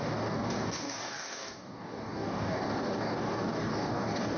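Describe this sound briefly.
MIG welding arc crackling and buzzing in a run of separate welds, each starting and stopping, some with a steady high hiss.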